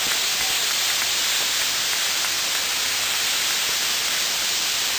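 Maltese ground firework wheel (nar tal-art) burning as it spins, its fountains giving a loud, steady hiss.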